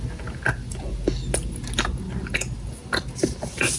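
A person chewing a mouthful of flaky chocolate puff pastry, with faint, irregular wet mouth clicks and smacks.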